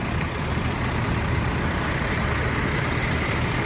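Fire trucks running steadily: a constant low engine rumble with a hiss over it.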